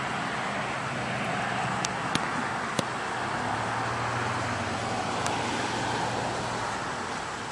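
Steady background road-traffic noise, with a low engine hum swelling from about three and a half seconds in and a few faint clicks.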